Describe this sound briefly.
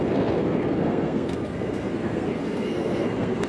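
Steady low mechanical rumble mixed with wind on the microphone, with faint high beeps repeating on and off.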